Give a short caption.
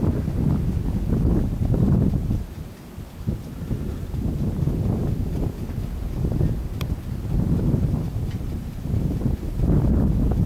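Wind buffeting the camera's microphone, a low rumble that rises and falls in gusts, with a few faint clicks.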